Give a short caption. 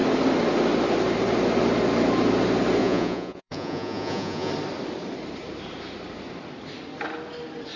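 Loud, steady machine noise with a low droning hum, like a running engine or motor.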